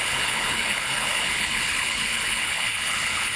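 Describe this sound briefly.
Offshore performance powerboat running at speed through choppy water: a steady engine drone under a loud rush of wind and water on the microphone.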